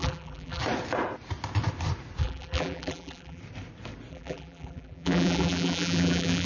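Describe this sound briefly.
A large kitchen knife cutting through a whole pineapple in a series of sharp chopping strokes.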